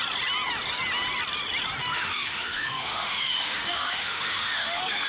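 A dense chorus of many birds calling at once, overlapping rising and falling notes with no pause, as at a crowded nesting colony on a marsh.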